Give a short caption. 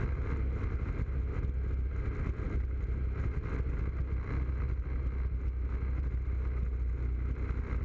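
ATV engine running steadily under way, heard close up from its front rack.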